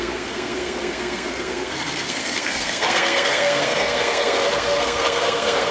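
Model New York Central Hudson steam locomotive running along the track, its small electric motor and gearing giving a steady mechanical whine. The whine grows louder and higher from about three seconds in, as the locomotive runs close by.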